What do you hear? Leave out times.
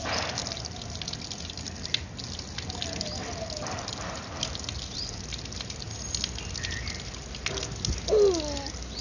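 Water from an outdoor wall tap running in a steady stream and splashing onto a wet stone floor, with many small splashes and drips as a toddler's hands and a mango go under it.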